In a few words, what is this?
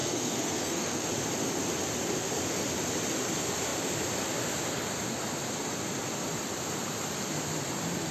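waterfall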